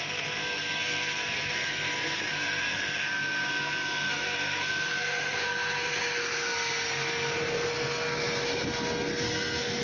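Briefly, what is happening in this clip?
Cobra-I fire robot's water monitor shooting a high-pressure jet of water.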